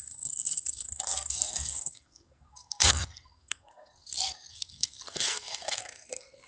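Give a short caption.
Pepper plant leaves rustling and scraping against the handheld phone as it is pushed in among the foliage.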